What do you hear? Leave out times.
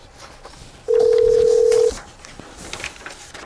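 Telephone ringback tone.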